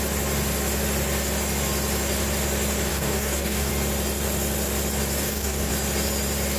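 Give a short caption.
Large vertical band sawmill running steadily, with a low hum and a regular pulsing throb.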